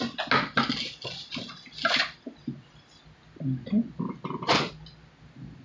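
Handling of takeout food packaging: paper wrapping and a foam clamshell container being unwrapped and moved, heard as irregular rustles and sharp clicks, the sharpest near the start and near the end.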